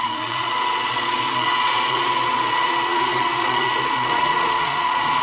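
Small electric food processor running steadily, its motor giving a high, even whine.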